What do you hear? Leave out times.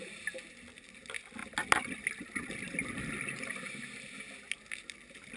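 Scuba diver breathing through a regulator, heard underwater.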